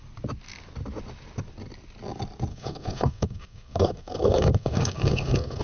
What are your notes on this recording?
The Lozere mounts. This desertic area is made of granite stones. It's completely different from surroundings. Here, I'm playing with the stones, in aim to show what is different with it. Especially, it screechs.